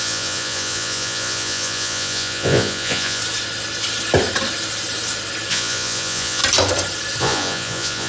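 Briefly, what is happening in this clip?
Kitchen tap running into the sink while something is washed by hand, a steady rush of water. A few sharp knocks come through it.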